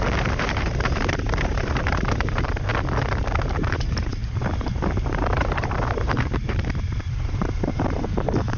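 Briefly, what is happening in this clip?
Loud wind buffeting the microphone of a moving motorcycle, over the steady low rumble of the bike riding a rough road.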